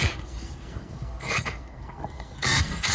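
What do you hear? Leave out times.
Fiber cut-out line being wound through windshield urethane by a cut-out winder tool, in several bursts of a wavering, squealing scrape.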